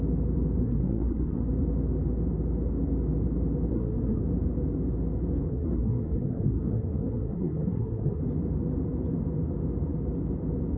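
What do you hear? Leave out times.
Steady low rumble of engine and airflow noise inside the cabin of an Airbus A320neo with CFM LEAP-1A engines, holding even throughout.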